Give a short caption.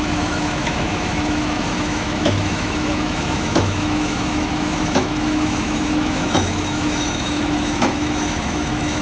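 Sawmill machinery running with a steady noise and hum, while a hammer knocks steel dogs into a large log on a band-saw carriage, sharp strikes at irregular intervals.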